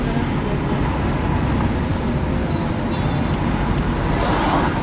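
Steady road and engine noise of a car on the move, with no distinct events.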